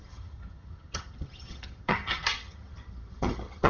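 Trading cards being handled and set down: a handful of soft taps and rustles with light thumps, the loudest shortly before the end.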